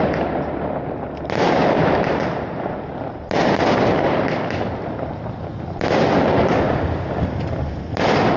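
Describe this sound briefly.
Fireworks display.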